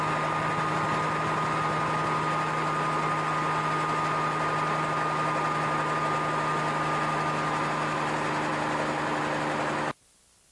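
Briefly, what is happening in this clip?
Steady engine and rotor drone from a helicopter cabin.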